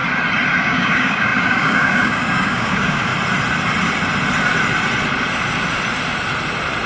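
ALn 776 diesel railcar running with a steady engine drone as it approaches.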